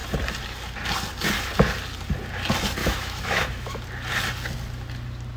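Bread dough being kneaded by a gloved hand in a plastic bowl: irregular soft knocks and squishing as the dough is pressed and folded, over a steady low hum.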